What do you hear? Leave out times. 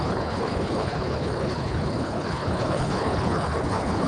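Empty covered hopper wagons of a grain freight train rolling past.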